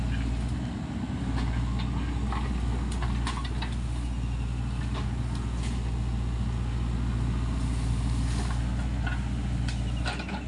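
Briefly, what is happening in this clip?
SANY compact excavator's diesel engine running steadily as the machine works through a bamboo thicket, its note dipping briefly a few times. Sharp cracks and snaps of breaking stems and track clanks come and go throughout.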